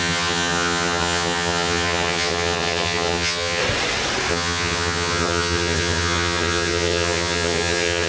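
GWR 5700-class pannier tank locomotive standing in steam, giving off a steady, loud hiss of escaping steam.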